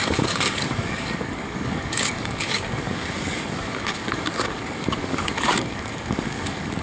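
Small wood fire burning in a SOTO ST-941 Tetra mini fire stand, crackling with scattered sharp pops, the loudest about five and a half seconds in.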